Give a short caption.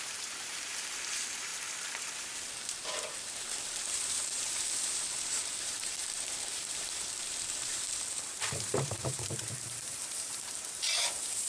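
Bone-in beef steaks sizzling on a grill grate, a steady hiss.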